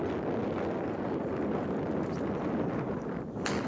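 Steady wind buffeting the microphone, then a single sharp starter's pistol shot near the end, starting the race.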